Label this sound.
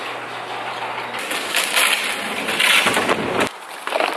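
garage door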